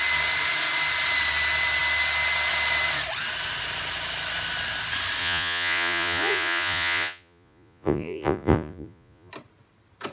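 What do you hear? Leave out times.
Cordless drill boring through a small piece of dry timber held in a vice.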